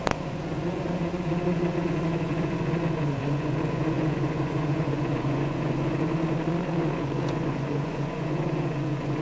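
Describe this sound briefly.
Multirotor copter's motors and propellers humming steadily in flight, the pitch wavering slightly as the throttle changes, heard over the FPV video link.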